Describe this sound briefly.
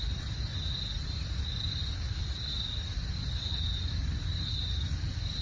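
An insect chirping in a steady pulsing rhythm, high-pitched, over a low steady rumble of outdoor ambience.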